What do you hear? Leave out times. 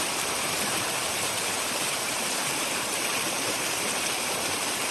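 Fast, shallow creek rushing over rocks in a riffle, a steady, even rush of water.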